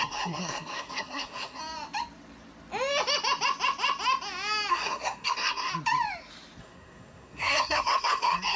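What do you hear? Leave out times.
A baby laughing hard in three long runs of quick, pulsing belly laughs, with a sharp knock shortly before the first run.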